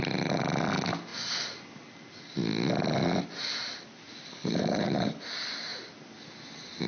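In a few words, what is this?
dog breathing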